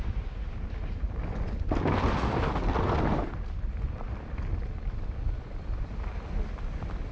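Mountain bike rolling down a rocky dirt singletrack, heard as heavy wind buffeting on the microphone and rumble and rattle from the trail. About one and a half seconds in, a louder rush of noise lasts a second and a half.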